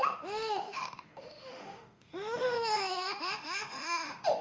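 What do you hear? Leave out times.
A baby and a toddler laughing, bout after bout of high-pitched giggling laughs with brief pauses between bouts.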